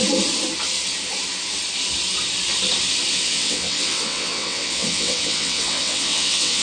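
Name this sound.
water tap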